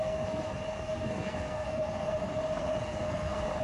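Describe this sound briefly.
Airliner engines running with a steady whine over continuous rumbling noise.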